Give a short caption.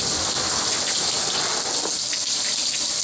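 Spray from a garden hose hissing and splattering on the metal lid and panel of a gas grill.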